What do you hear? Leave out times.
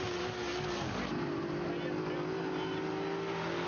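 Drift cars at a racetrack, their engines revving up and down hard with tyres squealing as they slide, picked up by a shotgun microphone at the trackside. Several clips are cut together.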